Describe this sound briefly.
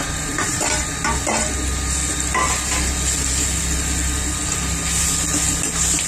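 Oil sizzling in a metal wok as black pepper and sliced onions fry.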